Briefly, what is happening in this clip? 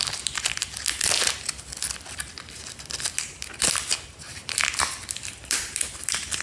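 Thin plastic bag crinkling and tearing by hand in several bursts as blocks of soft clay are unwrapped.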